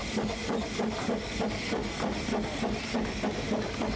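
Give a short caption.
Narrow-gauge steam locomotive pulling a train away.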